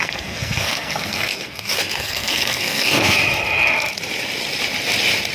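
Rustling and crackling handling noise, with scattered sharp clicks.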